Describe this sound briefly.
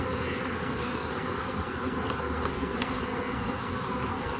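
A honey bee swarm buzzing steadily in the air around an open hive box as the swarm is being hived.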